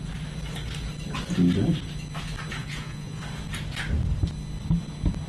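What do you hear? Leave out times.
Oranges being cut and hand-squeezed: scattered knocks of a knife on a cutting board and handling sounds over a steady low hum.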